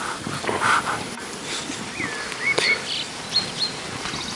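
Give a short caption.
Staffordshire bull terrier puppies playing in grass: rustling and scuffling.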